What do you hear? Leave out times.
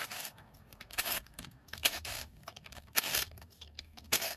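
A hand socket ratchet clicking in short, irregular bursts.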